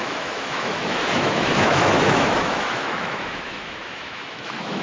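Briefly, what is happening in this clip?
Ocean surf.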